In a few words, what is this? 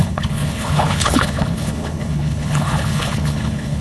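water splashing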